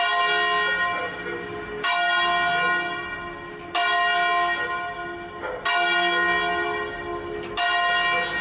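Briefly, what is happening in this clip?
Church bell ringing the midday call.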